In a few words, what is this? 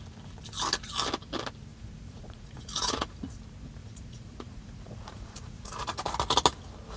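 ice eating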